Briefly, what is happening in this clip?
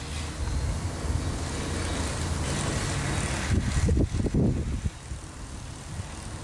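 Outdoor background noise of road traffic.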